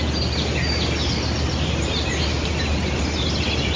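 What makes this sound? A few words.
birds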